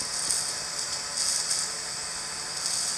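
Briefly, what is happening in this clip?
Aeryon SkyRanger quadcopter hovering, its rotors giving a steady hum under a high, wavering hiss of water spray from the simulated heavy rain.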